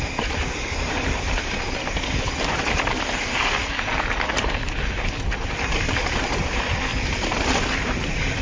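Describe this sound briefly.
Wind buffeting the microphone over the rumble of tyres on a dirt trail, with scattered rattles and clicks from a Specialized Stumpjumper mountain bike being ridden.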